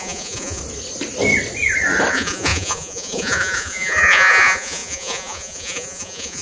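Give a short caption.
Crows cawing over and over: short falling calls, mostly in pairs.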